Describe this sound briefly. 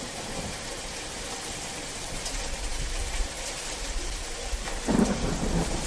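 Thunderstorm.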